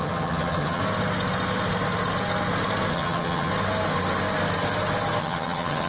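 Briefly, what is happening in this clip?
Massey Ferguson 3670 tractor engine working steadily under load while ploughing, getting louder as it approaches. The exhaust is faulty and makes the tractor loud; it was later repaired.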